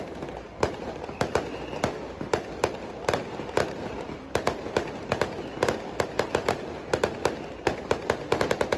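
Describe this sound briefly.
Fireworks and firecrackers going off without a break: a dense, rapid barrage of sharp bangs and crackles, with louder bursts scattered through it.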